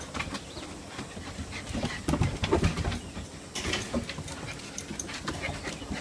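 Claws of a black German Shepherd and its puppy clicking and scrabbling on wooden deck boards as they play, in irregular runs of ticks, loudest about two and a half seconds in.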